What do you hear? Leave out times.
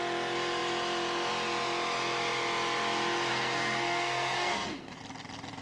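Mini pulling tractor's engine at full throttle under load while it drags a weight-transfer sled.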